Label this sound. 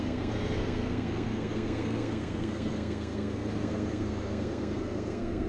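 tractor engine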